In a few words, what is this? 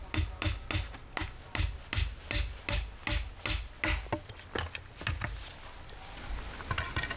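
wood striking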